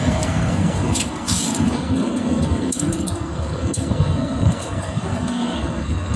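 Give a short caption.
Light metallic clicks and clinks, scattered irregularly, as a thin metal head gasket is slid down over the cylinder studs and seated on the cylinder. Under them runs a steady background rumble.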